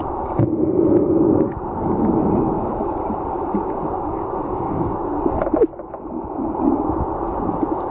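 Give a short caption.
Muffled, rushing water noise picked up by an underwater camera, with scattered faint clicks. The noise changes abruptly a few times.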